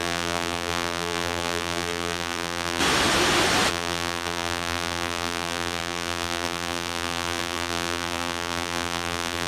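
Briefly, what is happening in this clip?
Large waterfall cascading down a broad rock face: a steady, unbroken rush of falling water.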